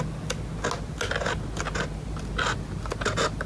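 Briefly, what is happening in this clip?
Small craft scissors snipping cardstock, trimming the overhang off the folded corners of a paper box lid: an irregular run of short, sharp snips and clicks.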